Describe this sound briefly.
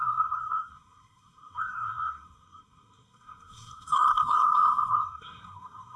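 Zebra dove (perkutut) cooing: a series of short rippling phrases, each a rapid run of staccato coos.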